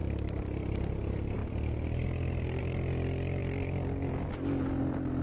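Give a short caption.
Quad bike (ATV) engine running while riding, its pitch rising and falling with the throttle.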